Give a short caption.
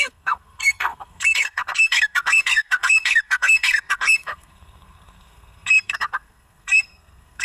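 Grey francolin calling: harsh, rapid notes given in runs.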